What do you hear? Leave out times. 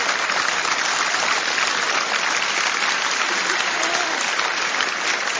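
Large theatre audience applauding: dense, steady clapping.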